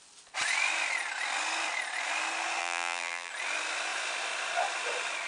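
A small electric saw's motor starts up with a knock about half a second in and runs with a high whine. Its pitch sags and recovers three times as the blade bogs down cutting into a thick weed stalk, then falls away at the end.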